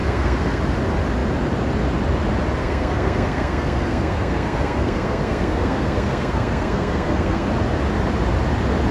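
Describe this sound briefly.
Ocean surf breaking on a beach: a steady, unbroken rush of noise with no single wave standing out.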